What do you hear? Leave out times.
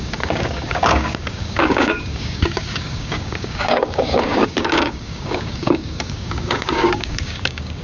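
Aluminium mess tin being handled: a wire rack is set inside and the lid is put on, giving scattered metallic clinks and knocks, more than a dozen, some in quick clusters. A steady low background noise runs underneath.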